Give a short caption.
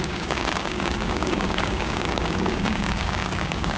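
Steady patter of rain falling on a surface.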